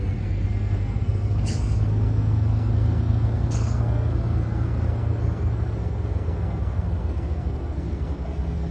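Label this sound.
truck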